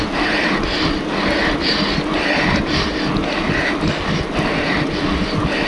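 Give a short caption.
Mountain bike rolling along an asphalt road: a steady rumble of tyres and drivetrain, with wind buffeting the camera's microphone.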